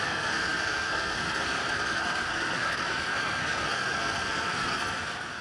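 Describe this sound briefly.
Suzuki GSR 600's inline-four engine running as the motorcycle is ridden at speed, mixed with heavy wind rush over the tank-mounted camera.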